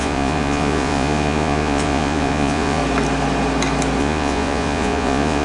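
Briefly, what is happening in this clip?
Steady machine hum with a faint high whine, over which an Allen key makes a few faint metallic ticks as it works the screws on a mini lathe's change-gear bracket.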